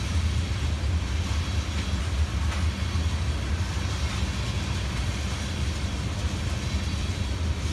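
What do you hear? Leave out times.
Loaded tank cars of a freight train rolling past: a steady low rumble with wheels clicking over rail joints.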